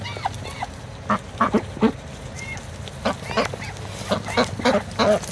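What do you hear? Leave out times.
A flock of domestic ducks feeding together from a pan, bills dabbling and clicking in the feed, with many short soft quacks throughout.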